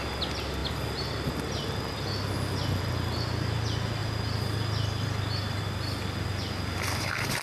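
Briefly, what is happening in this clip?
Garden ambience: a steady high insect drone.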